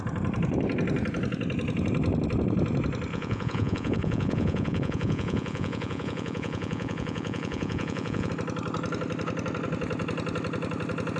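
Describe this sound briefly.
Two-wheel hand tractor's Kubota RD 85 single-cylinder diesel running steadily under load while it puddles a flooded rice paddy, gradually getting louder as it draws nearer.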